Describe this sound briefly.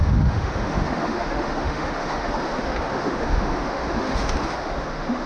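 Shallow river running over stones: a steady rush of flowing water.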